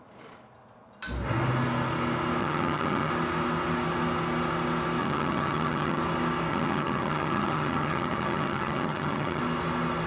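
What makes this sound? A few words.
valve grinder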